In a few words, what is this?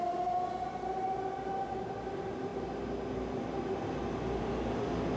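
subway train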